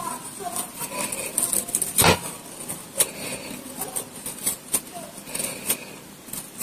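A metal fork combing tangled hair and lint out of a broom's bristle strip: light scratching with scattered small clicks, and one sharper click about two seconds in.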